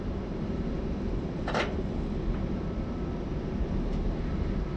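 Steady low rumble of wind on the microphone and rolling noise from a slowly ridden bike, with one brief hiss a little under two seconds in.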